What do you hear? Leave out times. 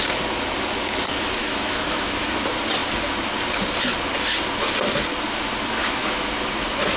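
Boxed model kits being handled off to the side: scattered knocks and rustles of cardboard.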